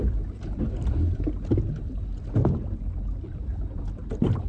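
Steady low rumble aboard a small fishing boat at sea, with a couple of brief knocks about two and a half and four and a half seconds in.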